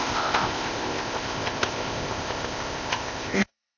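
Steady background hiss with a few faint, irregularly spaced clicks. It cuts off abruptly to silence shortly before the end.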